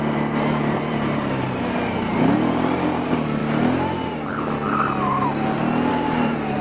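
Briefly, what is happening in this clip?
Kawasaki Brute Force 750 ATV's V-twin engine running while the quad is ridden along a trail, its pitch rising and falling with the throttle.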